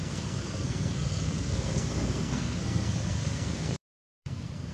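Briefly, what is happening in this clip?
Steady rushing outdoor background noise, heaviest in a low rumble.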